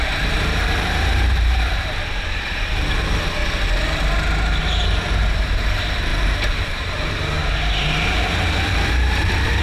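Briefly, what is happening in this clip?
Go-kart motor heard onboard at racing speed, its pitch rising as it accelerates out of the corners and dropping again, several times over, above a steady low rumble from the kart.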